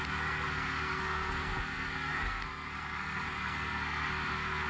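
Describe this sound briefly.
An engine running steadily at high speed, most likely a fire pump.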